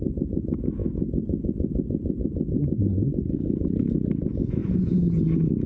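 A small engine running steadily nearby: a low, rapid, even chugging.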